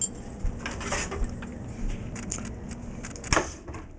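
Scattered light clicks and clatters of things being handled in a kitchen, with a sharper knock near the end as the refrigerator door is pulled open.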